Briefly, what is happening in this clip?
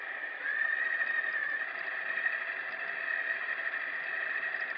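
Small electric motors whining steadily, with several fixed tones.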